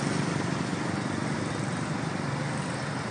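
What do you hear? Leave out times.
Road traffic: a steady wash of car engine and tyre noise.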